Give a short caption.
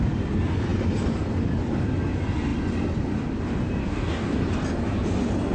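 Double-stack container well cars of a freight train rolling past: a steady rumble of steel wheels on rail, with scattered clicks as the wheels cross rail joints.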